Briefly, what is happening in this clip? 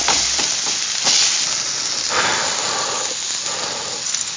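Pork tomahawk and other meat sizzling steadily on a hot maekbanseok (elvan stone) grill slab.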